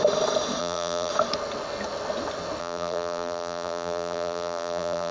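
Underwater ambience on a reef: a faint steady hum with a few scattered soft clicks. A louder burst fades out at the very start, in the lull between the diver's bubble bursts.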